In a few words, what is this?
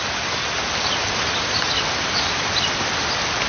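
rain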